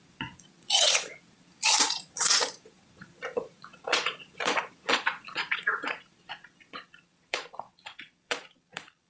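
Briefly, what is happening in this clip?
Close-miked biting into and chewing fresh strawberries.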